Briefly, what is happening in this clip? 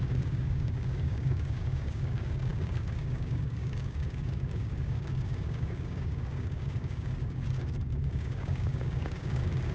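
Steady cabin noise inside a car driving in heavy rain: a low rumble of engine and road under rain falling on the windshield and body.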